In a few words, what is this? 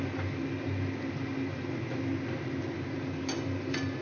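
kitchen hum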